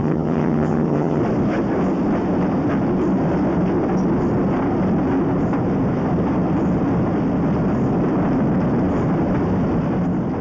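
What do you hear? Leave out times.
Steam-hauled passenger train running along the track, heard from an open carriage window: a steady, loud rumble of wheels on rail with air rushing past.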